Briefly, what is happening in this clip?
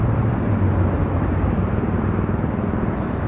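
Jet airliner engines on landing approach: a steady rumble.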